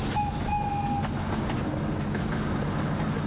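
Miniature train's horn giving the short then long blasts that close a long-long-short-long crossing signal, ending a little over a second in, over the steady running of the train with faint clicking of wheels on rail joints.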